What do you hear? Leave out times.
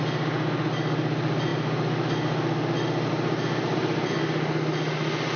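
Passenger train passing directly underneath.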